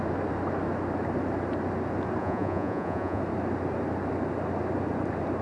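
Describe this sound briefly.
Steady rush of flowing river water, an even hiss without pauses or changes.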